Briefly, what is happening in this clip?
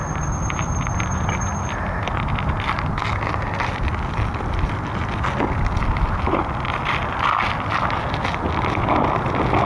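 Raleigh Redux bicycle tyres rolling over an icy, snow-crusted path, with irregular crackling and crunching as the tyres break the ice crust over the steady rolling noise.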